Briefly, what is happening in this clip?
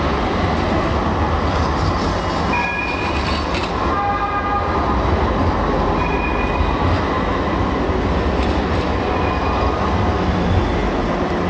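Modern low-floor electric trams running along street track among city traffic: a steady rumble of the trams and passing cars.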